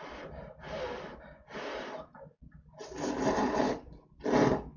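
A person slurping sauced instant cup noodles with chopsticks: five slurps, the longest and loudest about three seconds in.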